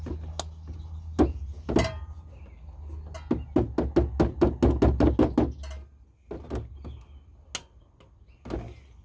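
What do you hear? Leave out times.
Hand tools working on a bolt in a pickup's engine bay: scattered metallic clinks and knocks, a couple of them ringing briefly.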